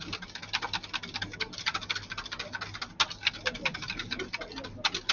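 Wire whisk beating a sabayon mixture of eggs, butter and olive oil in a stainless steel bowl: a fast, uneven run of clicks and scrapes of the wires against the metal, with brief pauses a little after three seconds and near the end.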